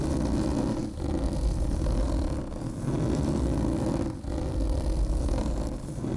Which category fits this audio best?
Sound effects > Objects / House appliances